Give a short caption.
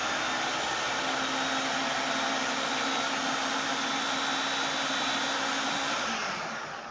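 Small electric food processor running steadily, blitzing an oil-and-herb mixture.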